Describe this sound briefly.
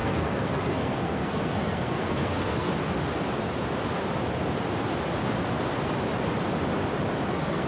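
Rough winter surf of the Sea of Japan breaking and washing over a rocky shore.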